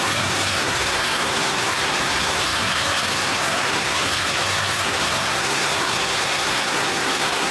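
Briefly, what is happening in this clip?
Spring water gushing from a pipe and splashing down over rocks.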